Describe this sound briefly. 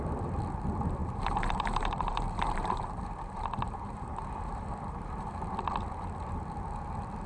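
City bike riding along a paved cycle path: steady tyre and wind rumble.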